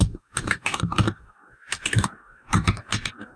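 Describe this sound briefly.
Computer keyboard being touch-typed: quick runs of key clicks, one run per word, with short pauses between words.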